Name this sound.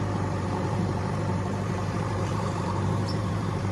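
backhoe engine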